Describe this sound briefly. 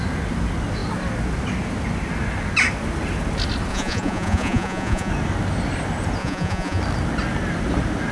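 Western jackdaw calls.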